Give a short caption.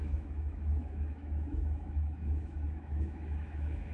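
Steady low rumble of a passenger train pulling slowly out of a station, heard from the rear end of the last carriage.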